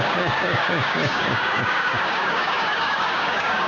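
A studio audience bursts into loud, sustained laughter. Over it, in the first two seconds, a man laughs in a quick run of short 'ha-ha' strokes, each falling in pitch.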